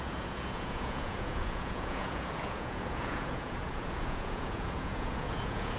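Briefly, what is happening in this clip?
Road traffic from a queue of idling trucks and cars: a steady low diesel engine hum.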